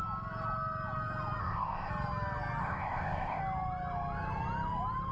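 Several ambulance sirens sounding at once: a fast yelp repeating about three times a second over slower rising and falling wails, with a low engine and road rumble beneath.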